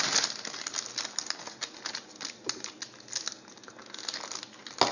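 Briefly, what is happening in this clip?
Thin clear plastic bag crinkling and crackling as fingers work at it and pull at a yellow tape strip on it. The crinkling comes in uneven bursts.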